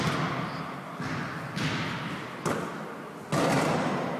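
A basketball thumping several times, about a second apart, in a large hardwood-floored gym, over a steady hiss; the two loudest hits come near the end.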